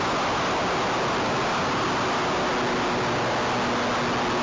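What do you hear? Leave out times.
Air rushing past an RC model plane in flight, with its motor and propeller running, heard through the plane's onboard camera microphone: a loud, overdriven hiss with faint steady tones underneath.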